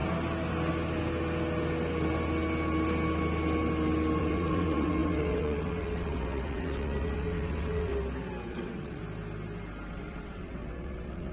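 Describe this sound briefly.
Wheel loader's diesel engine running under load.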